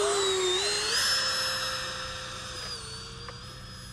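Electric ducted fan of a Habu 70mm RC jet at full throttle on its take-off run: a high whine over a lower hum. The pitch steps up slightly about a second in, and the sound fades steadily as the jet moves away.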